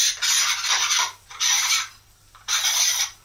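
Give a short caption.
Threaded lens cap of a William Optics Zenithstar 103 refractor being screwed by hand.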